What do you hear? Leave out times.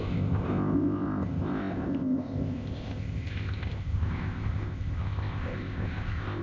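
Motocross dirt bike engine running hard, its pitch rising and falling repeatedly as the rider accelerates and shifts, heard from on the bike over a steady low rumble.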